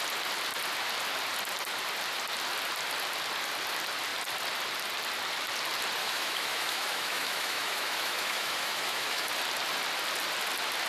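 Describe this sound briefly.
Steady summer rain falling on wet pavement and puddles: an even hiss sprinkled with the small ticks of individual drops.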